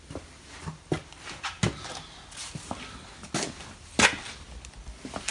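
Irregular knocks and crinkly rustles of items being handled and moved about, with a few sharper clacks, the loudest a little past the middle.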